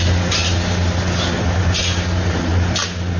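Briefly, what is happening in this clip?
Metal ladle clinking and knocking against a large aluminium cooking pot, a dozen or so sharp clinks at uneven intervals, over a steady low hum.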